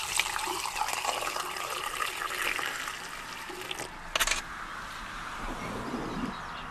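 Running water: a steady splashing hiss, with a few small clicks and a brief louder splash about four and a half seconds in.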